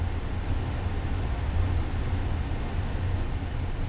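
Steady background room noise: an even low hum with hiss, unchanging, with no distinct events.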